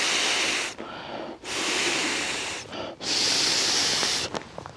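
Three long, hard breaths blown into the valve of a self-inflating sleeping mat to top it up, each a hissing rush of air about a second long with short pauses between.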